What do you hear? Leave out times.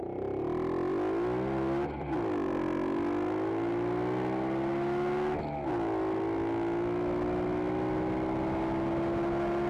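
WSK 125's two-stroke single-cylinder engine under way.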